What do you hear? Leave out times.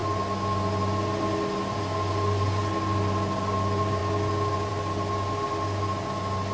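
Steady ambient drone: a low hum with a fainter high tone held over a constant hiss, unchanging throughout.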